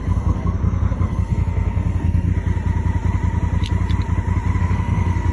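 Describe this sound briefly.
Honda Africa Twin motorcycle's parallel-twin engine running steadily, with no revving.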